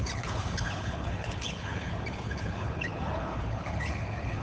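Badminton rally: rackets striking the shuttlecock in sharp clicks, and trainers squeaking on the court mat, over a steady low hall hum and faint chatter.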